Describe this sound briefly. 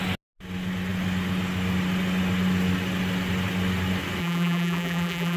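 A steady machine-like hum with a strong low drone, unchanging throughout.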